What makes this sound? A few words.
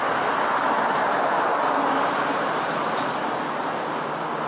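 traffic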